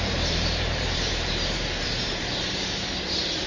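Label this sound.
hum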